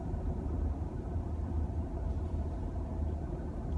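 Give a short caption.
Steady low rumble inside a car's cabin as the car rolls slowly, under 10 mph.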